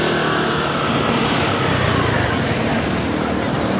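Street traffic with motorbike engines passing: a steady low engine hum, with a faint whine that slowly falls in pitch as a vehicle goes by.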